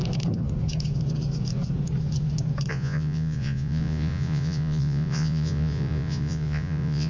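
Sugar glider eating a female silkworm moth held in its paws: small, irregular wet clicks and crackles of chewing and licking, over a steady low hum.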